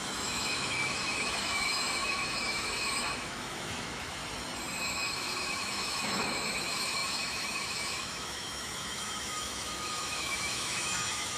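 High-pitched squeal of factory machinery: several shrill tones sound together in stretches of about three seconds, with short breaks between, over a steady workshop din.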